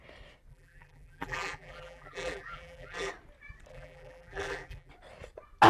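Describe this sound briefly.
A young woman coughing repeatedly from the burn of an extremely hot Jolo chip: several short breathy coughs and throat-clearings.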